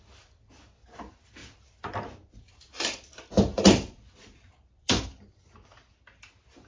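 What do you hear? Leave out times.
Wooden blocks and strips of an end-grain cutting board layout being handled and set down on a workbench: irregular sharp knocks and clacks.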